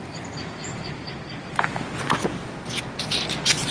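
Pages of a picture book being turned and handled: two sharp paper snaps about one and a half seconds in, then a run of papery rustles near the end.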